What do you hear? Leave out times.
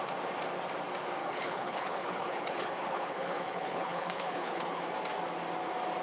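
Bus in motion heard from inside the passenger cabin: steady engine and road noise with a constant whine, and a few sharp rattles of the bodywork and fittings.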